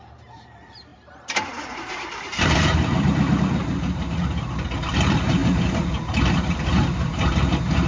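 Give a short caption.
Old-body-style GM pickup truck's engine starting.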